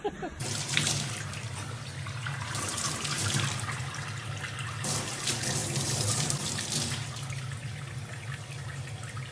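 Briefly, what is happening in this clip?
Water from a tap running into a stainless steel sink, splashing over a young chimpanzee's hands and body as it bathes under the stream.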